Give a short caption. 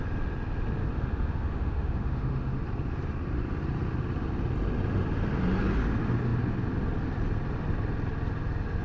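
Kawasaki Versys 650 parallel-twin motorcycle engine running steadily while riding in traffic, with wind rumbling on the microphone.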